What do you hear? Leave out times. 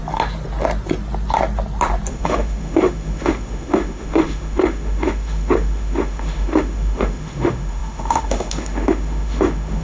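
Close-up biting and chewing of lumps of crunchy clay.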